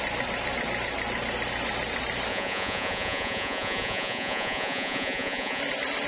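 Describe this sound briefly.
Band sawmill running steadily, its band blade sawing through a teak slab.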